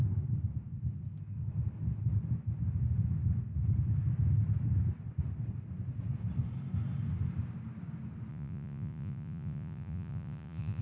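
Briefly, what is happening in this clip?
Low, uneven rumble of a large church's room noise.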